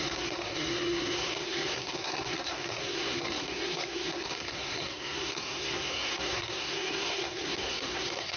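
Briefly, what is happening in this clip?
Electric hand mixer running steadily, its twin wire beaters creaming butter in a bowl and clicking against the bowl's sides.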